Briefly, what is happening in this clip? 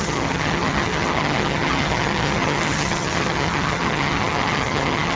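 N700-series Shinkansen bullet train passing through the station at about 185 km/h, the speed limit on the curve: a loud, steady rush of wheels and air.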